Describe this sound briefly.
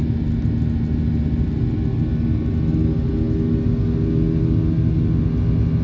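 Jet airliner engines heard from inside the cabin during the climb after takeoff: a steady low rumble with a few steady hums over it.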